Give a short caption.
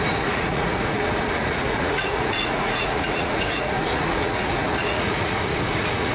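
A metal scraper knocking and scraping against a large stainless steel bowl as thick dough is worked out of it, in scattered short clinks, over steady street traffic noise.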